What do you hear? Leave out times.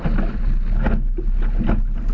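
Wind buffeting the microphone over water rushing and splashing against the hull of a small sailing dinghy moving fast through chop, with frequent short slaps and spray hits.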